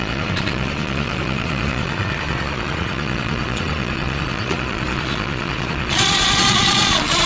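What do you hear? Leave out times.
John Deere 7530 tractor's six-cylinder diesel engine running steadily under way, heard inside the cab.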